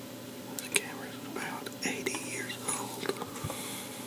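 Soft whispering, with one sharp click about a second in.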